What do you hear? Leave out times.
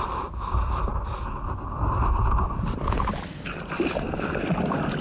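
Wind rumbling on the microphone, with clothing rustle and handling noise as the angler lifts a northern pike.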